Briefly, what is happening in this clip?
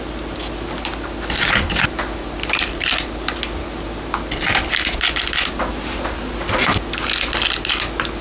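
Frozen mango and passion fruit puree being scraped out of its tub and dropped in icy chunks into a glass measuring cup: irregular clusters of crisp clicks and short scrapes.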